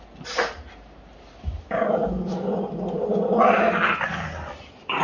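Boston terrier play-growling: one long, continuous growl that starts about two seconds in and lasts about three seconds, after a short sound under a second in.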